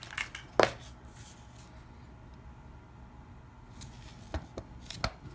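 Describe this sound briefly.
Cardstock pouch being handled and folded open: scattered paper rustles and light clicks.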